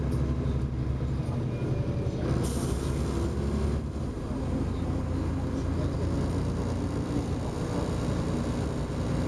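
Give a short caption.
Volvo Olympian double-deck bus heard from inside its passenger saloon while under way: the engine runs steadily, its note shifting now and then, over road noise.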